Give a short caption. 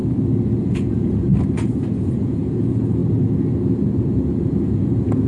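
Steady low rumble of jet engines and airflow inside the cabin of a jet airliner descending on approach, heard from a window seat. A few faint clicks sound over it.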